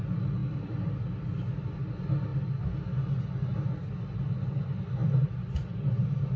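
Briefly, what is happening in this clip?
Keio Line train running through a subway tunnel, heard from inside the car: a steady low rumble of wheels and motors.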